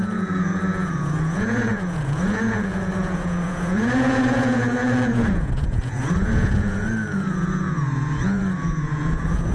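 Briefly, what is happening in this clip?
Quadcopter's electric motors and propellers buzzing close to the onboard camera's microphone, the pitch rising and falling constantly as the throttle is worked.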